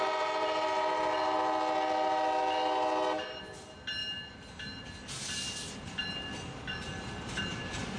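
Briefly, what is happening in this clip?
Diesel freight locomotive sounding its air horn as it approaches.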